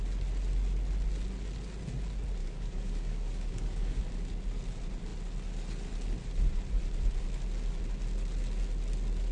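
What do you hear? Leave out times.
A car driving in heavy rain, heard from inside the cabin: a steady deep rumble of engine and tyres on the wet road, with rain hissing on the roof and windshield.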